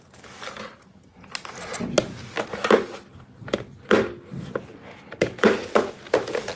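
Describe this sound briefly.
Hands handling a hard plastic toy pet carrier, making irregular clicks and knocks as its parts and clear dome cover are fitted. Crinkling of plastic packaging is mixed in.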